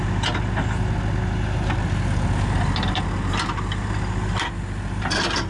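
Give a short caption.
Diesel engines of JCB 3DX backhoe loaders running steadily while digging, with scattered sharp clanks and knocks from the backhoe arm and bucket.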